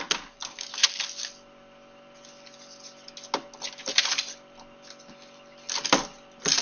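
Irregular plastic clicks and rustles as a Monster High Password Journal, a plastic toy journal case, is handled, in a few short clusters. A faint steady hum runs underneath.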